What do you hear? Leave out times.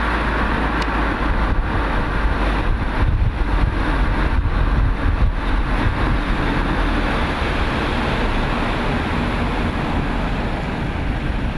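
Cars driving on an open road: a steady rush of tyre, engine and wind noise with a heavy low rumble.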